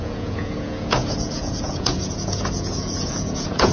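Writing on a board: faint rubbing strokes, with sharp taps about a second in, about two seconds in, and near the end.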